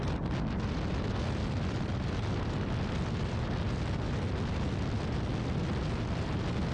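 Steady, loud wind rush buffeting the camera microphone on a Yamaha motorcycle cruising at about 90 km/h, heaviest in the low range, with the ride's road and vehicle noise mixed in.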